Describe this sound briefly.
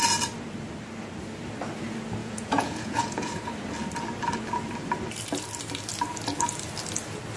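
Frying in a steel pan.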